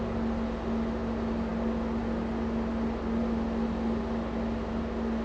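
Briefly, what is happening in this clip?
A steady low hum on one pitch over an even background hiss, unchanging throughout, with no notes being struck.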